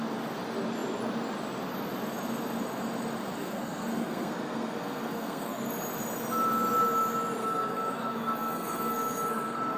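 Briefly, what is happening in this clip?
Kyushu Shinkansen 800 series train pulling in alongside the platform and slowing to a stop: a steady running and rolling noise with a low hum that grows slowly louder.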